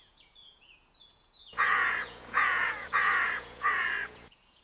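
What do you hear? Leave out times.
A crow cawing loudly.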